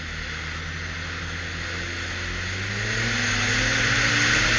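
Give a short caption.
2013 Arctic Cat XF 1100 Turbo snowmobile under way.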